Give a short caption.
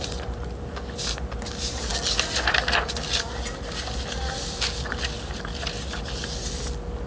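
Steady low room hum with a faint steady tone, and scattered faint clicks and rustles.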